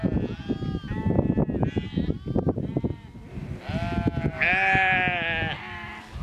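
A flock of sheep bleating, many calls overlapping, the loudest a long bleat about four and a half seconds in, over a low rough rumbling noise.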